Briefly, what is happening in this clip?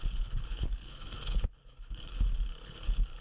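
Dirt bike engines revving in uneven bursts, rising and falling in pitch, as the bikes climb a rocky stream bed, with clatter and scraping from rocks and splashing.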